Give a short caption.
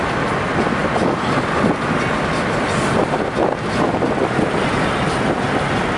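Steady road noise of a car driving along a paved road, heard from inside the car: a dense, even rumble of tyres, engine and wind.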